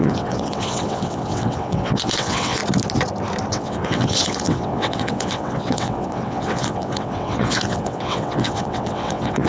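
Plain printer paper being folded and creased by hand into a small fortune teller: irregular crinkling and crackling with sharper snaps, the loudest a little over two seconds in and again about six seconds in.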